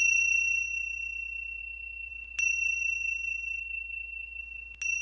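A high bell-like chime struck three times, about two and a half seconds apart, each stroke ringing on a single clear tone and slowly fading, over a faint steady low hum.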